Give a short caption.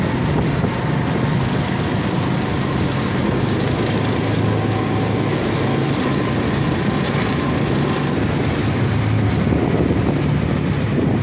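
Motorcycle engine running steadily as the bike rides through a road tunnel, with road and wind noise.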